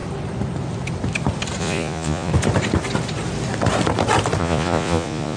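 A show-jumping horse's hooves cantering on arena sand, a run of short dull thuds that cluster in groups in the second half, over a steady low murmur of a large crowd.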